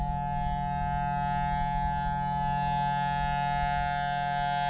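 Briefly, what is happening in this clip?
Federal Signal Thunderbolt 1000T two-tone siren sounding its steady chord over the drone of its blower, loudness rising and falling as the horn rotates. It sounds loud and healthy.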